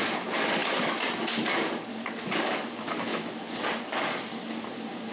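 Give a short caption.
Pen scratching on drawing paper in a run of short, irregular strokes, with the hand rustling over the sheet.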